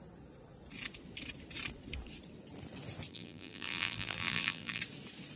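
Firewood crackling and popping in a small wood-burning tent stove, irregular sharp cracks that settle into a steady hiss of the fire.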